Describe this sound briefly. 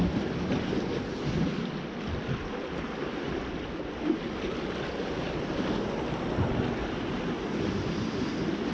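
Sea waves washing against shoreline rocks, with wind buffeting the microphone.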